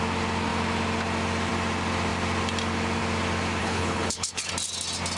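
Vermeer BC2000 brush chipper running, a steady engine hum with constant low tones. A short patch of clicks and a brief dip in the sound come about four seconds in.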